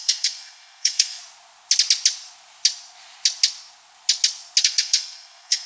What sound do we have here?
Sound effects > Animals
eurasian wren alarm (close)
Eurasian/northern wren alarm call. Recorded from 1.5m distance. Location: Poland Time: November 2025 Recorder: Zoom H6 - SGH-6 Shotgun Mic Capsule
alarm-signal, nature, alarm, forest, northen-wren, alarm-call, bird, wren, field-recording, euroasian-wren, single, call